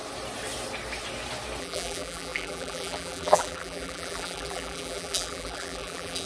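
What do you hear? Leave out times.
Kitchen tap running steadily as hands are washed under it, turned on just as the sound begins, with a few light knocks.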